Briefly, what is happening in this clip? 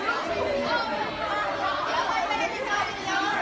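A crowd of schoolchildren chattering, many voices overlapping at once with no single voice standing out.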